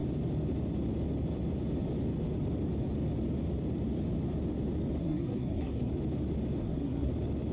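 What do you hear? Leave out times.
Steady cabin noise of an Airbus A319 climbing after take-off: a low rumble of jet engines and airflow, heard inside the cabin from a window seat over the wing, with a faint steady high whine above it.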